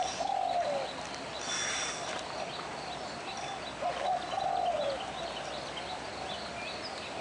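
A dove cooing in two short phrases, one right at the start and another about three and a half seconds in, with small birds chirping.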